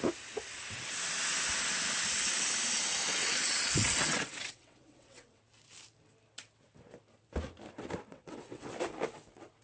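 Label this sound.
balloon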